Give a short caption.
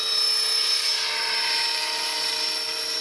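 Radio-controlled scale model Hughes 500 helicopter flying overhead: a steady, high-pitched motor and rotor whine.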